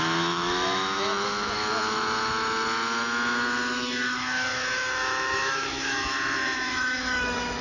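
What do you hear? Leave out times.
Thunder Tiger Raptor 50 RC helicopter's nitro glow engine and rotors spooling up.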